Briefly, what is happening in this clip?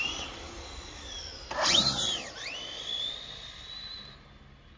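Traxxas Rustler-based RC drag car's brushless electric motor whining at full throttle in a series of high-speed runs. About seven separate passes, each a high whine that rises in pitch as the car accelerates and falls as it goes by.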